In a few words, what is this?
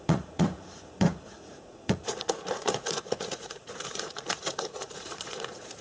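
plastic sheeting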